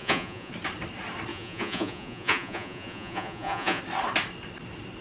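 Irregular clicks, knocks and short rustles of objects being handled, about eight spread over the few seconds, over a faint steady high tone.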